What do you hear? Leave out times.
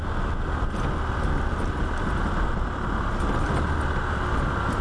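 Motorcycle running steadily at road speed, its engine blended with a continuous low rumble of wind and road noise.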